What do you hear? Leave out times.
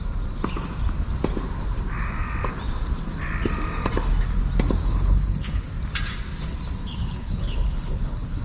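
Outdoor ambience: a steady high-pitched insect drone over a low rumble, with faint short chirps and scattered sharp knocks, the loudest two late in the stretch.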